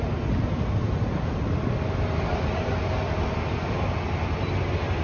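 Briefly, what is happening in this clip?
Vehicle ferry's engine running steadily under way, a continuous low drone, with a haze of wake water and wind noise over it.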